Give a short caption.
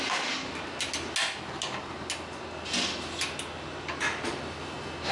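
Kitchen clatter: scattered knocks and clinks of pans and utensils over a steady low hum.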